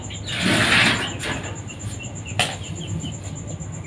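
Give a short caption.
A cricket trilling steadily: a fast, even, high-pitched pulsing.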